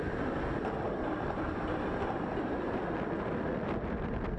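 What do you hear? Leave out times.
Rougarou, a B&M floorless steel roller coaster, heard from the train: a steady mechanical rattle as it is hauled up the chain lift hill.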